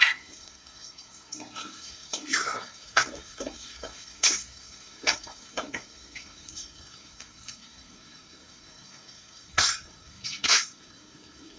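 Steel ladle scraping and clinking against a metal kadhai as chopped onion and masala paste are stirred and fried in oil, in irregular strokes, with two louder scrapes a little after nine and a half seconds in.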